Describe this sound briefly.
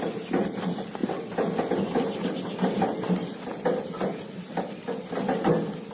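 Dry wheat stubble and straw crunching and crackling under the wheels and feet as a wheeled threshing machine is pushed and dragged through the field, with scattered knocks and rattles from the machine.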